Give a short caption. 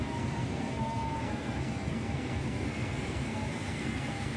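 Steam locomotive 45690 'Leander', a Jubilee Class engine, running slowly tender-first along the platform: a steady low rumble with no distinct exhaust beats.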